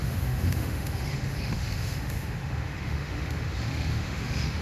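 Steady low rumble of wind on the microphone, with faint short chirps of small birds scattered through it.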